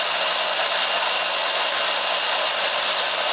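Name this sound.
gearbox motor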